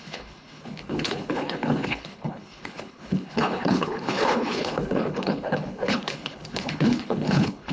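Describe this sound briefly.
Fingers scratching and picking at packing tape on a cardboard shipping box, peeling it back to open the box: irregular scrapes, taps and rustles with short squeaks.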